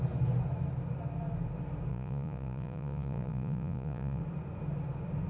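Steady low rumbling background noise with a faint hum.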